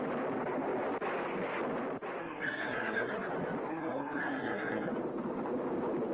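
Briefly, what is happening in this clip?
Horses whinnying.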